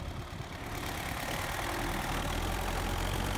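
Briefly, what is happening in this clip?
Belarus MTZ-82 tractor's four-cylinder diesel engine running as the tractor drives through snow.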